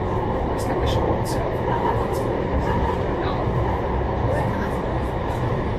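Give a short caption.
Manchester Metrolink Bombardier M5000 tram running along the track, heard from inside the driver's cab: a steady low rumble of wheels on rail and traction motors with scattered light clicks.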